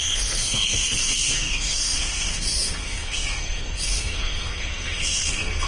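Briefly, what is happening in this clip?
Bats calling: a run of short, high-pitched squeaks and chirps that come in irregular clusters.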